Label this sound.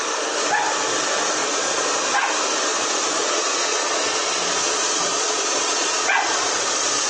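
hair dryer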